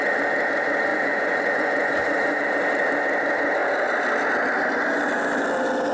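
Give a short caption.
Gauge 1 (1:32 scale) model train running on the layout.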